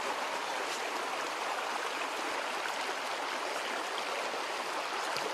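Shallow rocky stream running over stones, a steady rushing and splashing of water.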